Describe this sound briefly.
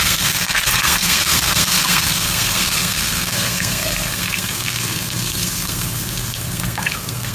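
Butter sizzling in a hot frying pan as curry leaves, chilli, garlic and onion are fried in it, with scattered clicks of a utensil.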